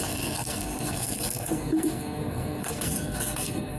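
Water poured from a plastic bottle into a steel bowl of curd, followed by a few light clicks in the second half.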